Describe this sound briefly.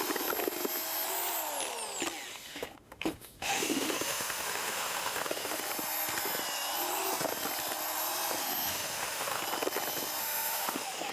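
Corded drill spinning a paddle mixer through gritty castable refractory mix in a plastic bucket, its whine wavering in pitch.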